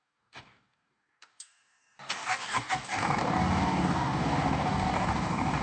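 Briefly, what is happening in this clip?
Harley-Davidson Road Glide V-twin with TAB Performance slip-on exhaust: a few faint clicks and knocks.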